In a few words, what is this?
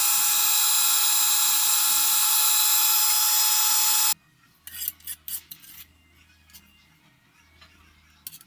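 hand blender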